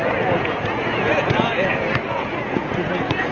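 Many overlapping voices across an open soccer field: players and sideline spectators calling and shouting, none clearly picked out, with a few sharp knocks among them.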